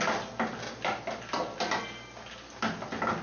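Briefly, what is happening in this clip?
Irregular clinks and knocks of a utensil and hands against a metal cooking pot as chopped sausage is put into it on the stove, about eight short strokes, some with a brief ring.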